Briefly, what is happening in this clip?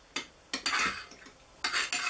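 Spoons scraping and knocking against plastic bowls as a glue slime mixture is stirred: a few short, irregular scrapes.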